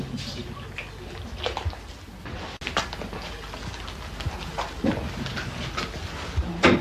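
Hands mixing and kneading flour dough in a ceramic bowl: irregular soft pats and squishes with scattered knocks, the loudest one near the end.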